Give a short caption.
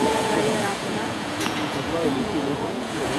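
Indistinct voices of people talking at a distance, over a steady hiss of wind and surf.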